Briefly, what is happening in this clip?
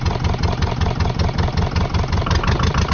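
Volvo MD2B two-cylinder diesel running at idle in a rapid, even chugging beat, on a test run with its fuel gravity-fed from a can.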